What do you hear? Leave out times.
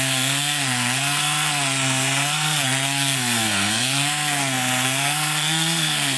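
Chainsaw cutting through a log, its engine pitch sagging and recovering again and again as the chain bites into the wood.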